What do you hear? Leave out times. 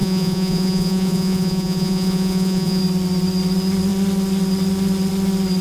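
Motor and propeller of an FPV aircraft, heard through its onboard camera, running at a steady throttle. It gives one constant low hum with overtones above it and a thin high whistle, with no change in pitch.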